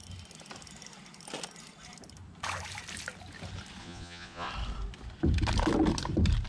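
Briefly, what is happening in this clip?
A hooked bass splashing and thrashing at the surface beside the kayak as it is landed.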